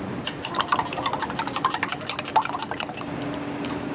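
A quick run of small clicks and clinks, like hard objects tapping or clattering together, lasting about three seconds over a steady low hum.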